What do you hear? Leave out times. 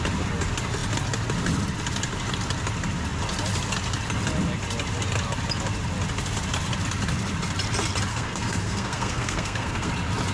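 A miniature park train heard from its passenger car while running: a steady low rumble of the train and its wheels on the track, with a thin steady whine.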